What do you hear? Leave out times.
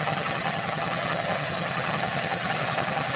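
A walk-behind double-drum vibratory road roller's small engine running steadily at an even speed as the machine rolls over loose crushed stone.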